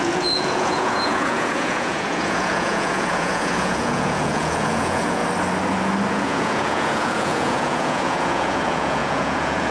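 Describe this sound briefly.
Vintage bus diesel engines and other heavy vehicles running along a street, with the engine note rising several times as they pull through the gears.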